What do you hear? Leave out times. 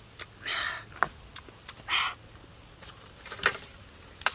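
Scattered sharp knocks and rustles.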